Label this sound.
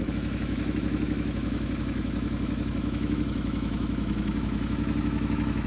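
motorcycle engine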